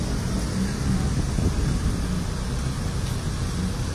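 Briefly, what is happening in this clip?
Road traffic.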